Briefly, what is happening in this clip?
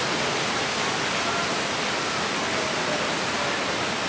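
Whitewater rushing and falling through a narrow rock gorge.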